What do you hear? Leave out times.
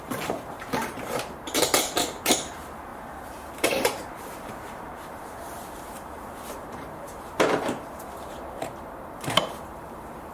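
Hard plastic front-end covers being bent and slid into place around a Mercedes B-Class's air-con condenser.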